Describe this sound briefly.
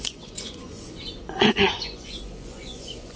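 Pruning shears snipping back a blue ternate vine: a few short, sharp cuts among rustling leaves.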